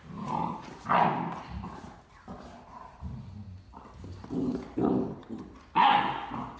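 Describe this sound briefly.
A Great Dane barking in play: a series of about five short barks.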